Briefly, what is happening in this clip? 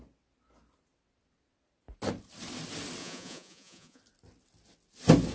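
Handling sounds.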